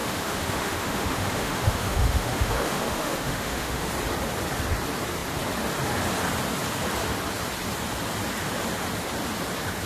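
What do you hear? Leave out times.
Heavy rain falling in a steady downpour, an even hiss that holds without let-up.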